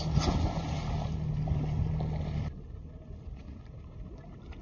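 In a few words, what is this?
boat motor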